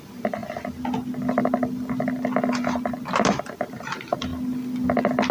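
A Dell laptop being handled on a wooden table: turned over and its lid opened, with light clicks and scrapes and two sharp knocks, about three seconds in and just before the end, over a faint steady hum.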